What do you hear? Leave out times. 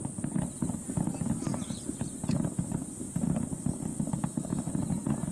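Fireworks crackling: a dense run of rapid small pops that goes on without a break.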